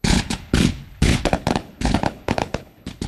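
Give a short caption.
Fireworks going off: sharp bangs from shots launched from the ground and bursting overhead, in quick clusters with short pauses.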